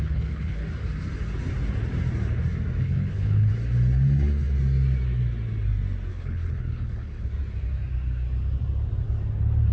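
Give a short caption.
Freight train rolling past with a steady low rumble.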